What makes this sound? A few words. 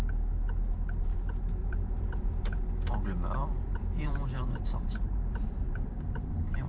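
car interior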